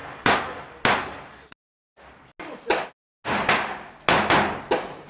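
FAMAS assault rifle firing blank cartridges indoors: a string of single shots, each ringing off the walls of a small room.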